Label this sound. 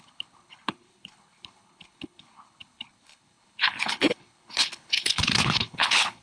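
stylus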